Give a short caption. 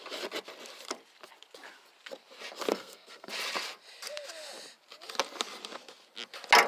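A cardboard box being opened by hand: packing tape cut and pulled.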